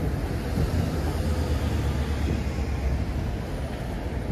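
Steady low rumble of a passing vehicle, heaviest through the middle and easing off near the end.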